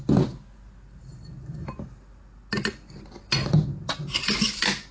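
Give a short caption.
Metal rifle parts being handled on a table: an irregular run of clicks, scrapes and knocks as the muzzle device comes off and the barrel is slid out of the rifle.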